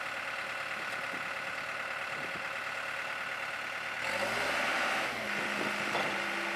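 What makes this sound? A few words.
backhoe engine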